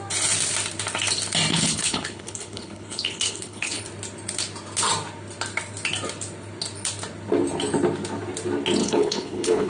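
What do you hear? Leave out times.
Steel kitchen pots, bowls and spoons clattering as they are handled: scattered knocks and clinks.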